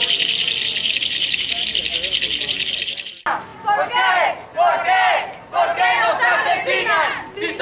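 Rattles shaken in a fast, even rhythm, fading out. After a sudden cut about three and a half seconds in, a crowd of marchers chants slogans in loud shouted bursts about once a second.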